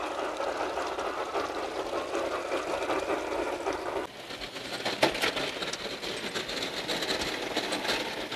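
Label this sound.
model train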